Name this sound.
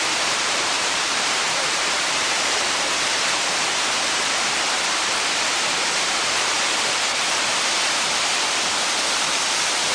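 waterfall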